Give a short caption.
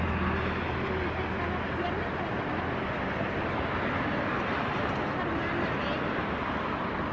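Road traffic with many people talking indistinctly in the background.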